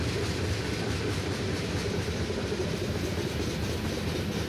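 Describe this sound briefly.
Loaded coal hopper cars of a freight train rolling past close by, a steady heavy rumble and rhythmic wheel clatter.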